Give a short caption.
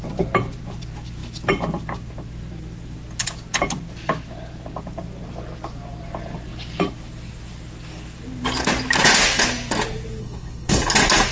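Metal clinks and light knocks of steel tools and bolts against the rear brake caliper bracket and knuckle.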